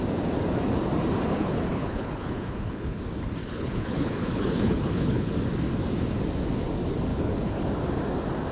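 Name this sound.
surf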